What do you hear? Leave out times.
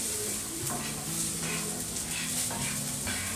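Green peas sizzling in oil in a non-stick frying pan, with steady frying hiss. A wooden spatula stirs them, scraping across the pan again and again.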